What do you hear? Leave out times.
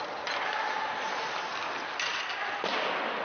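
Ice hockey game in a rink.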